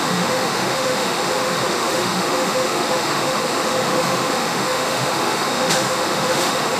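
Kitchen range-hood fan running with a steady whir and a faint constant tone, with two faint clicks near the end.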